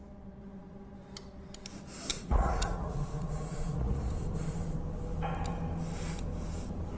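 A low droning tone that swells suddenly and loudly about two and a half seconds in, under repeated sniffing through the nose and a fingertip rubbing on a glass mirror.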